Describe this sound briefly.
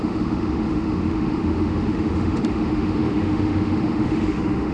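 Electric train approaching from a distance: a steady low hum with a held tone over an even rumble.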